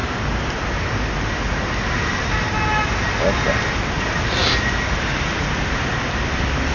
Archimede's testimony, Paris, 2004